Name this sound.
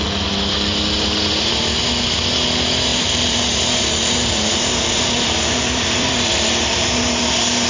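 tractor engine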